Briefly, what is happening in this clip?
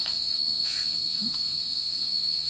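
Insects trilling steadily at a high pitch, a continuous finely pulsing chorus, with a few faint clicks over it.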